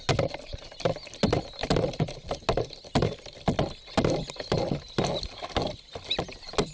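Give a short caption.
Water splashing and slapping against a small wooden canoe and a waterproof action camera at the waterline while the boat is paddled, in many quick sharp strokes.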